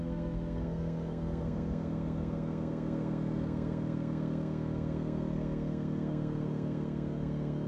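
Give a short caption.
Honda CB500F's parallel-twin engine running through its stock exhaust at a steady cruise, the pitch holding nearly constant.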